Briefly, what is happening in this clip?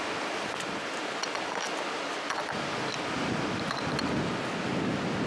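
Flat rock slabs being set in place against one another, giving a scatter of short, sharp stone-on-stone knocks over a steady background hiss.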